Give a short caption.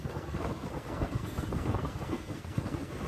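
Running noise of an ordinary passenger train under way, heard from inside the carriage at an open window: a steady rumble of wheels on the rails mixed with wind rushing past.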